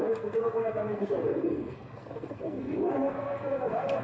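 Domestic pigeons cooing, several calls overlapping, with a short lull about two seconds in before the cooing picks up again.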